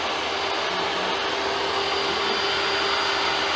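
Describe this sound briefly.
Portable jobsite table saw running steadily at speed with its blade spinning free, not cutting: an even motor whine and whir.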